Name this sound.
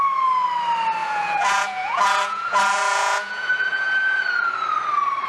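siren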